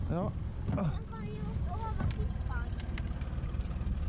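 Small Yamaha outboard motor running steadily, driving the boat through the water, with a short word spoken near the start.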